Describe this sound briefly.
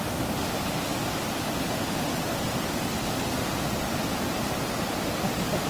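Muddy river in flood rushing over rocks and a low waterfall: a steady, even rush of churning water that does not change.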